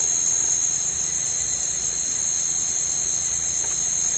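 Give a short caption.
Crickets trilling steadily, a continuous high-pitched chirring of night insects.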